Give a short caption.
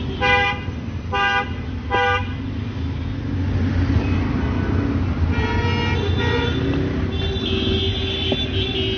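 Street traffic: a steady low rumble of passing vehicles.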